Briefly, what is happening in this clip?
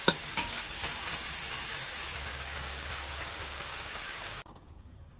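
Beef stir-frying in a hot wok, sizzling while a metal spatula scrapes and clacks against the pan.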